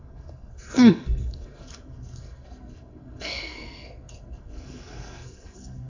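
A woman's voice making an aeroplane noise: one quick swoop falling from high to low about half a second in, then a short breathy hiss about three seconds in.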